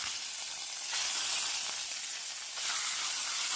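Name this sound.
frying steak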